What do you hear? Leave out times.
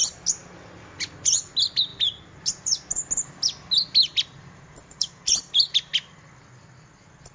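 Orange-headed thrush singing.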